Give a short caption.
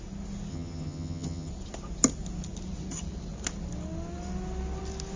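A few clicks from handling the fan and its wiring.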